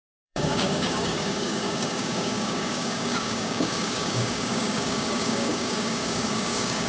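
Narrow-gauge steam locomotive standing at a water crane to take on water, giving a steady hiss of escaping steam that starts abruptly about half a second in. A single sharp knock comes about halfway through.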